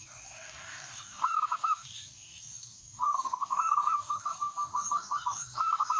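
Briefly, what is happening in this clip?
Male zebra dove (perkutut) cooing.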